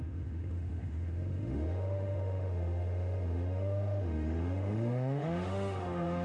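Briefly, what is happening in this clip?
Garden pulling tractor's engine pulling a weighted sled: it idles, revs up and down a few times.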